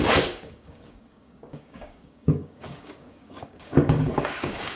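Packing tape being ripped off a cardboard carton, followed by handling of the cardboard: a sharp knock about two seconds in and scraping and rustling of cardboard boxes near the end.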